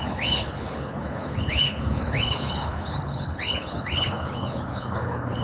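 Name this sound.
bird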